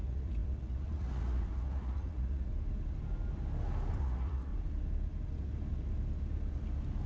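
Steady low rumble of a car's engine and tyres at highway speed, heard from inside the cabin. The whoosh of oncoming vehicles passing swells up about a second in and again about four seconds in.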